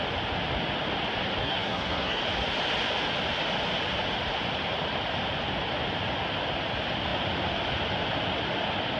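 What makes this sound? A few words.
ocean waves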